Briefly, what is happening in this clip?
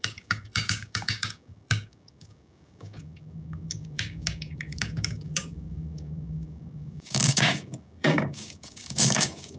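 Kitchen prep sounds: a metal spoon clinking and scraping in a bowl while sliced chicken is stirred with seasoning and eggs, with a few sharper knocks along the way.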